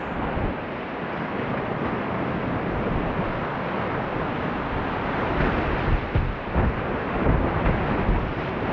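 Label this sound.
river rapids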